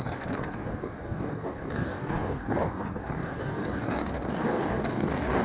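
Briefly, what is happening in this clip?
Wind rushing over the microphone and tyre and road noise from a 2020 Trek Dual Sport 4 hybrid bicycle being ridden, a steady low rumble with gusts.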